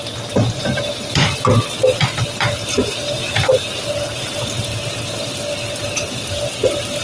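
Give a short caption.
Diced chicken sizzling in oil and its own watery juices in a nonstick pan.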